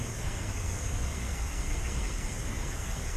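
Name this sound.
ambience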